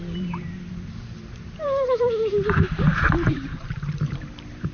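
A single wavering cry, about a second long, sliding down in pitch, followed by a short, louder burst of splashing water.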